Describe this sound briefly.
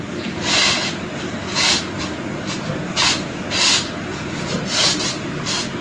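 Steel fork pressing crimp marks around the edge of a stuffed kachori's dough on a ceramic plate.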